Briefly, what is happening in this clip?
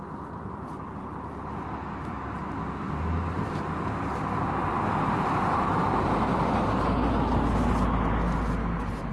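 A vehicle passing by.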